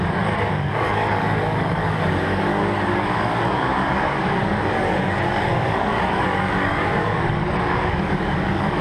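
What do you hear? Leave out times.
Several small pitbike engines running together as the bikes ride laps around the track, a continuous, steady engine noise.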